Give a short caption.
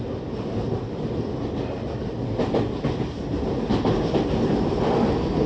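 Tokyu 5050 series commuter train running at speed, heard from inside the car: a steady rumble of wheels on rail.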